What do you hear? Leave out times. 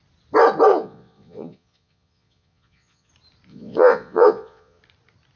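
A dog barking in short groups.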